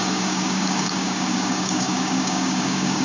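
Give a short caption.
Small ticks and scrapes of steel tweezers picking at leftover adhesive around the rim of an opened Apple Watch case, over a steady low hum.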